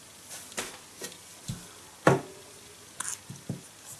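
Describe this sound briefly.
Plastic glitter glue bottles being picked up and set down on a table: a series of about ten light knocks and taps.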